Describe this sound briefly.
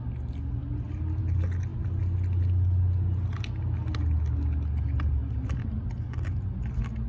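German shepherd chewing and gnawing a raw bone-in chicken thigh.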